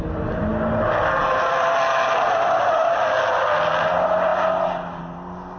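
Toyota GT86's tyres squealing through a long sliding drift, building from about a second in and dying away near five seconds, with its flat-four boxer engine running underneath.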